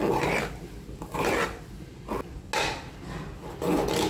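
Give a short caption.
A knife slicing a green bell pepper on a cutting board: a series of separate cuts.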